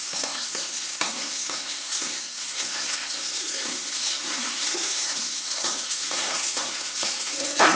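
Steak sizzling as it sears in a hot pan, a steady hiss, with a short louder sound near the end.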